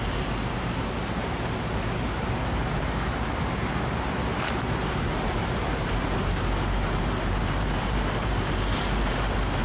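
Low rumble of an approaching CSX diesel locomotive in the distance, growing slowly louder toward the end.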